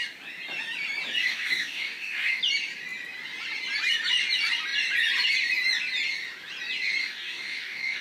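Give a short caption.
Many birds chirping at once, a dense chorus of short, overlapping high calls throughout.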